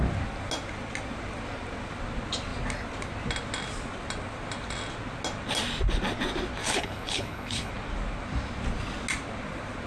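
Scattered light clicks and taps, as from handling makeup tools and the phone held close, over a faint steady room hiss.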